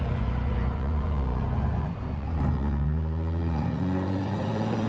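2005 Dodge Ram 2500's straight-piped 5.9 Cummins diesel pulling under heavy throttle to roll coal. The note holds steady, dips briefly about two seconds in, then climbs steadily as the truck accelerates.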